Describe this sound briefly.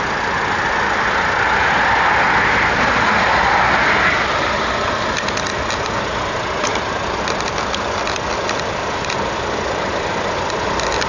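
Road traffic: cars passing one after another, swelling and fading in turn.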